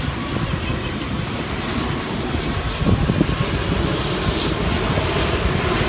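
Jet airliner's engines passing overhead: a steady roar with a thin high whine above it.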